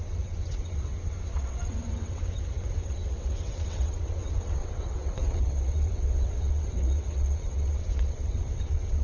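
Crickets and other night insects chirring steadily at a high pitch, over a steady low rumble that grows a little louder past the middle, with a few faint clicks.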